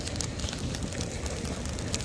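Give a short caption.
Handheld gas weed-burner torch running faintly with a steady low rush, and scattered light crackles from the weeds burning.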